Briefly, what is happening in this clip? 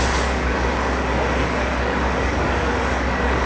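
Hydraulic power pack's electric motor and pump running steadily, driving the pusher's cylinders as they extend.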